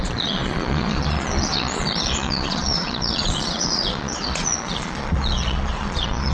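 Small songbirds chirping and singing over a low steady rumble of background noise, with one soft thump about five seconds in.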